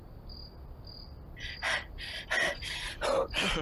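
Crickets chirping faintly and slowly as night-time ambience. About halfway through, loud, breathless panting and gasps break in.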